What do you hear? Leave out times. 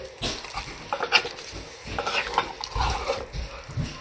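Wooden spatula stirring raw beef chunks through a wet spice paste in a glass bowl: irregular wet scrapes and light knocks against the glass.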